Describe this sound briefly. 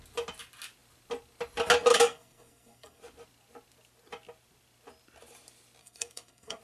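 Metal clicking and clattering of a chrome wire pot-support grate being handled and fitted onto a single-burner propane stove top.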